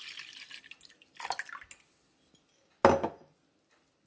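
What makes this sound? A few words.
liquid pouring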